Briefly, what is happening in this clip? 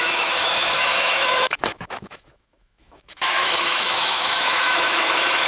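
Bosch circular saw cutting white chipboard along a guide rail, its motor making a steady whine.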